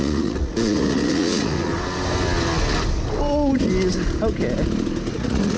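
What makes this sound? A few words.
dirt bike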